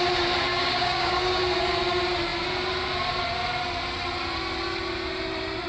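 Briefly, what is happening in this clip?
Propellers and electric motors of a four-rotor RC flying-saucer drone giving a steady buzzing hum. The hum fades gradually as the craft flies away.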